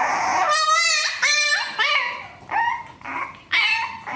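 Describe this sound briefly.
French bulldog puppy whining and yipping.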